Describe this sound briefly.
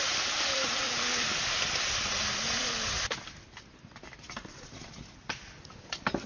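A stream of water pouring from a kettle into a steel karahi (wok), a steady rushing splash, brightest as the stream first strikes the empty pan.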